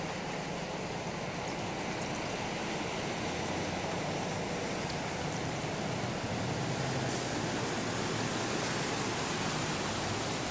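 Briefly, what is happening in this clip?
School buses and cars driving through deep floodwater: a steady rush of water spray with low engine hum underneath.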